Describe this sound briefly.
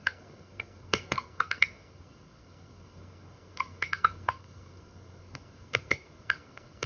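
Plastic buttons of a LEGO Spike Prime hub clicked over and over with the tip of a marker pen, mostly in quick pairs.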